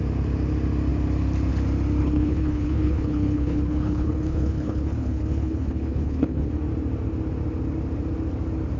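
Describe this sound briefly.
Quad ATV engine running and revving as it drives through a shallow river, with splashing water.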